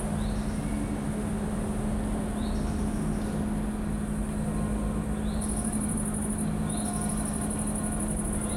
Maribor, Mestni park - multifaceted evening soundscape
amazing soundscape at Mestni park: crickets, people, distant soccer match, church bells, the hypnotic drones from the mill near Maribor station
(SD702 Audio Technica BP4025)
1 August 2012, 20:45